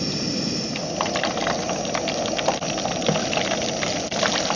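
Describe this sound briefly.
Breaded catfish chunks deep-frying in hot oil in a pot.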